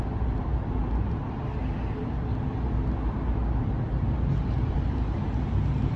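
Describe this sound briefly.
Steady low rumble of outdoor background noise.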